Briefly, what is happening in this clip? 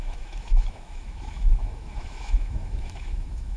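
Footsteps crunching over river cobbles and wading in shallow water.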